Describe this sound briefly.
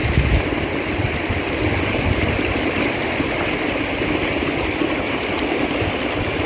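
Steady rush of a small stream of water running over stones.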